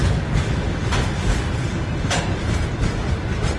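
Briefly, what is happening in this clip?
Freight train's gondola wagons rolling past at close range, their wheels clattering over the rail joints in a steady run of clicks and rumble.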